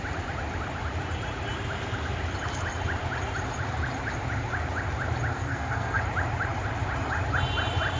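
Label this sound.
ambience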